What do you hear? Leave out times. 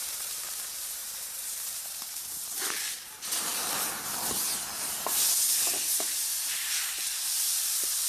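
Ribeye steak sizzling on a hot flat steel griddle, a steady frying hiss.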